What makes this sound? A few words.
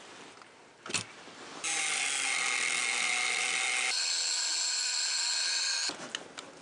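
rotary tool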